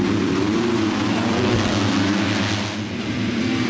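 A full field of four-stroke motocross bikes revving hard together at a race start and accelerating away, many engines at once.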